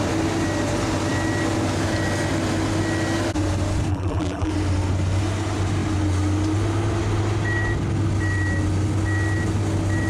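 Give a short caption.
Komatsu PC200 excavator's six-cylinder diesel engine running under hydraulic load, its pitch dipping and recovering as the machine works.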